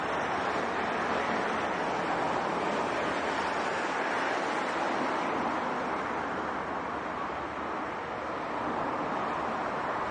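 Steady noise of multi-lane highway traffic: tyres and engines of cars and trucks going by, with no single vehicle standing out.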